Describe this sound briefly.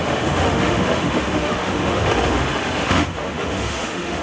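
Old Mariner 20 hp two-cylinder two-stroke outboard running on a test stand, a loud, steady, rough engine noise.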